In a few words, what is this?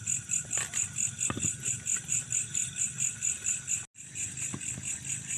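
crickets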